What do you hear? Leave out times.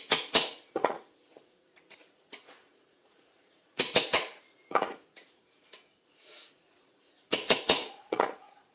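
Ball-peen hammer striking metal on a wooden board, tapping at a jigsaw bearing.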